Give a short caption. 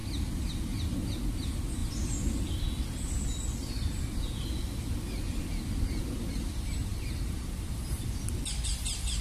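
Birds chirping over a steady low rumble of outdoor background noise.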